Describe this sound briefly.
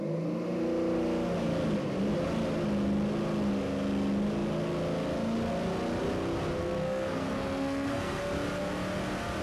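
Ford 347 stroker small-block V8 running on an engine dyno.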